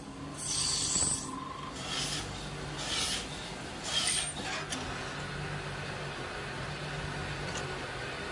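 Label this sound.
lathe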